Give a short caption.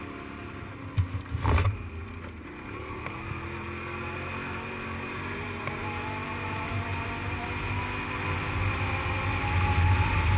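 Quad bike (ATV) engine running over a rough field.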